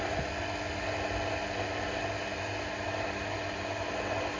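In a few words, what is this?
milling machine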